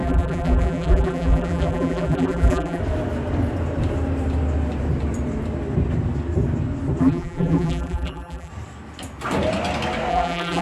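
Tram running along the track with a steady rumble, which dies away about seven and a half seconds in as it slows. Shortly after, there are several clicks and a brief squeal, and near the end a high, evenly repeated beep begins.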